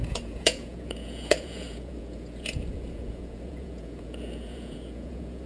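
Egg shell tapped against a knife blade and cracked open over a stainless steel bowl: a few sharp taps in the first three seconds, the loudest about one and a half seconds in, then quiet.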